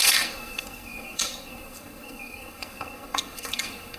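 Light clicks and taps of a small handheld flashlight being handled while its batteries are worked at. There is a small cluster of clicks at the start and one sharper click about one and a half seconds in.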